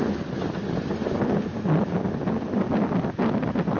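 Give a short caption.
A 1973 Jeep's BF-161 inline-six engine pulling under load as it drives over a rough dirt track, with irregular knocks and rattles from the vehicle and wind noise on the microphone.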